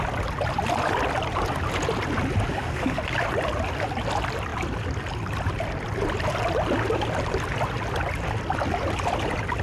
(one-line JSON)
{"title": "Zürich, Rote Fabrik, Schweiz - Seeufer", "date": "2004-01-29 22:52:00", "latitude": "47.34", "longitude": "8.54", "altitude": "406", "timezone": "GMT+1"}